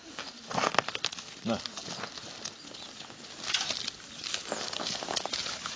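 Sheep chewing carrot sticks, an irregular run of short crisp crunches and crackles.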